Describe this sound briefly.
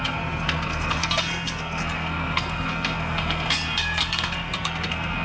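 1983 Fendt Farmer 309 LS tractor's 4.2-litre four-cylinder diesel running steadily under load while pulling a two-furrow Kverneland mounted plough through the soil.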